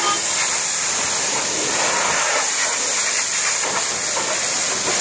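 High-pressure washer jet spraying water onto the steel loader arm of a backhoe loader: a steady hiss.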